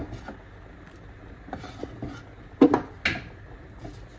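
Kitchenware clattering against the cooking pot: a few faint clicks, then two sharp clinks about a third of a second apart near the three-second mark.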